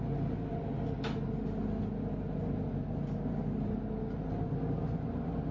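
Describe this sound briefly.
Mercedes-Benz Citaro G articulated bus under way, heard from inside the passenger cabin: its compressed-natural-gas engine and ZF six-speed automatic gearbox run with a steady low drone, the pitch falling and rising again a couple of times as speed changes.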